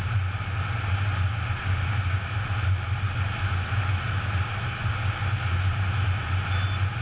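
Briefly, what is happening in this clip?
Loud, steady rush of freefall wind over a helmet-mounted GoPro in its waterproof housing, mostly a deep rumble with a hiss above it, as the helmet falls on its own with no skydiver.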